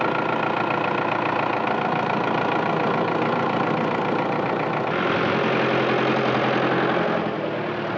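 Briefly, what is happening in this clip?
Case tractor engine running steadily.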